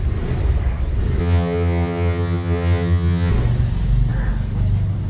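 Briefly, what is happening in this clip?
A motor vehicle's engine running.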